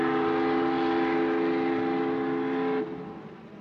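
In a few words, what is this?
orchestra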